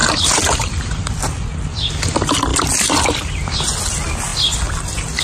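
Footsteps across yard mulch and ground cover, a few irregular soft crunches and rustles, over a steady low rumble.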